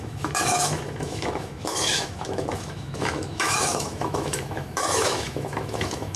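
Metal spatula scraping and knocking against an aluminium kadai as raw pumpkin cubes are stirred into the tempered onions and spices, in uneven strokes with short pauses between them.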